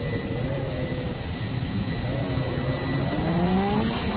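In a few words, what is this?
machine noise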